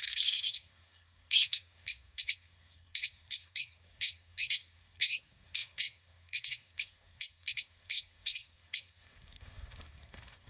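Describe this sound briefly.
Lovebirds calling.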